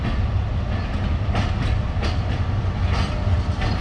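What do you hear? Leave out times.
Electric-hauled passenger train rolling slowly past: a steady low rumble with the wheels clacking over rail joints in irregular clusters of sharp clicks.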